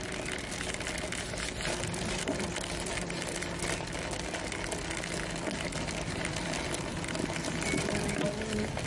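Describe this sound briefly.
Honey bees humming steadily inside a wooden nuc box.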